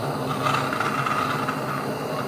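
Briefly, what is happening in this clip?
Jeweller's gas torch flame hissing steadily as it heats a silver spoon on a soldering block for soldering.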